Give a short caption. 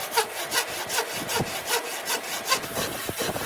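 Wooden-framed bow saw with a narrow blade cutting down through a block of wood by hand, in steady, rapid back-and-forth strokes, each stroke a rasp of teeth in the kerf.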